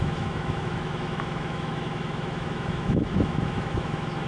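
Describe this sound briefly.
Car engine idling steadily.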